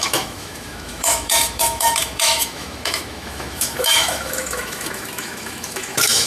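Beaten eggs pouring from a stainless steel bowl into a plastic food processor bowl. A metal spoon then scrapes the bowl and clinks against it in a quick run of sharp taps with a short ringing tone, with a few more clinks later and a louder pair near the end.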